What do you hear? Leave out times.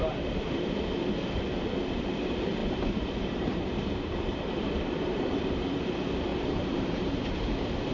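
Locomotive-hauled passenger train running, heard from a coach window: a steady rumble of wheels on rail with scattered clicks.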